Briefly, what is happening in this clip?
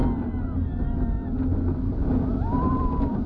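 Mack Rides giant looping roller coaster heard from on board while the train is moving: a steady low rumble of wind buffeting the microphone and the wheels running on the steel track.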